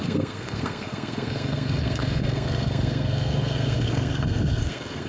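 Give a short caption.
Hands sloshing and groping through shallow water and mud.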